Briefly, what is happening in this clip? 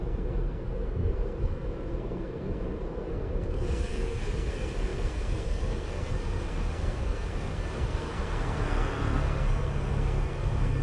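Street traffic on a city road heard while riding a bicycle: a steady low rumble with motorbikes and cars passing.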